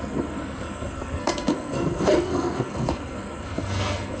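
A cardboard shipping box being handled while its packing tape is picked at and cut open with a small tool: a few sharp taps and scrapes on the cardboard, the loudest a little after two seconds in.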